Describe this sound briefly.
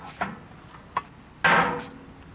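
Steel split-spoon sampler parts being handled and screwed together: rapid metal-on-metal scraping and clicking in two long runs.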